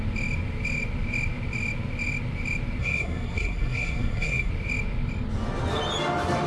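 Cricket chirping in an even rhythm of about two chirps a second, each chirp a single high note, stopping abruptly about five and a half seconds in, over a steady low hum.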